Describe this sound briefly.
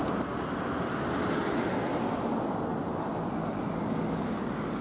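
Road traffic noise with a double-decker bus driving past.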